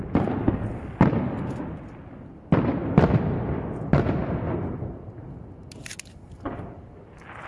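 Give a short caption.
Aerial firework shells bursting in quick succession, each a sharp boom that trails off.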